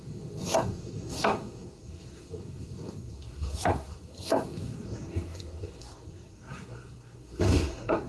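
Kitchen knife slicing through a red onion on a plastic cutting board: four sharp knocks of the blade meeting the board, spaced unevenly over a few seconds. A duller thump follows near the end.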